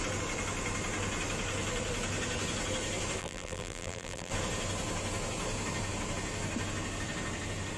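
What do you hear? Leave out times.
Steady mechanical hum of a soft-serve ice cream machine running as cones are filled, its motor and refrigeration compressor droning at a constant pitch.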